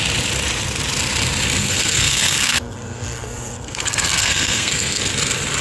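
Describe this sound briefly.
N scale F7 model locomotive running along the track.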